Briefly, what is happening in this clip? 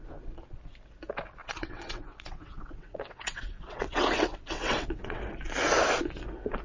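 Close-miked eating of braised meat on the bone: biting, tearing and chewing with wet mouth noises.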